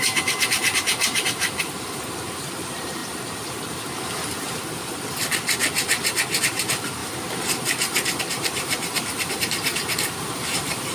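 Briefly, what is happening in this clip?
Sandpaper rubbed by hand over a forest red gum didgeridoo, in several bursts of quick back-and-forth strokes with short pauses between them.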